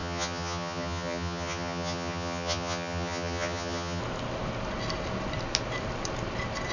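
African pygmy hedgehog chewing and licking food off a plate: scattered small sharp clicks at an irregular pace.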